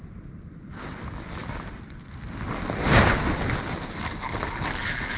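Small ice-fishing reel being cranked as a hooked crappie is brought up, squeaking in a quick run of short, high chirps over the last second and a half. About two and a half seconds in there is a brief rustle.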